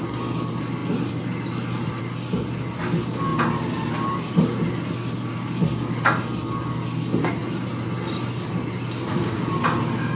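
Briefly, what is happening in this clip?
Oil well pumpjack running: a steady low hum from its drive.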